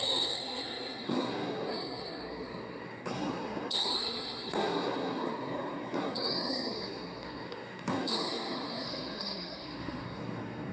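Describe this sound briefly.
Tennis rally in a large echoing sports hall.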